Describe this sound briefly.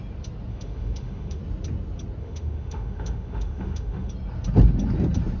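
Steady low road and engine rumble of a car driving on wet city streets, heard from inside the car.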